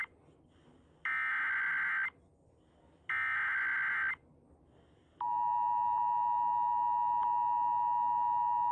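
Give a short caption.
Emergency Alert System activation on a radio broadcast for a flash flood warning.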